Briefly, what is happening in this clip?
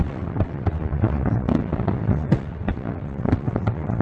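Barrage of aerial firework shells bursting.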